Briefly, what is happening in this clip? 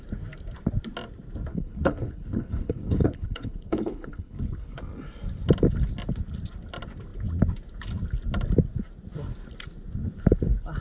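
Low, uneven rumble of water and wind around a small fishing boat at sea, with scattered short knocks and clicks from handling on board.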